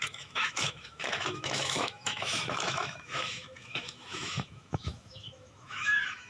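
Clear plastic blister packaging crinkling and crackling irregularly as it is handled and pulled open, with a single sharp click near the end.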